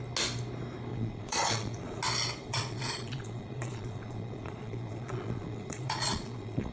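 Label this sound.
cutlery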